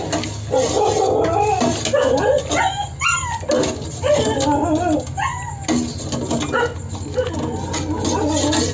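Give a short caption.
A metal ladle clinking, knocking and scraping against a steel stock pot while shrimp shells are scooped out and annatto powder is stirred into the broth.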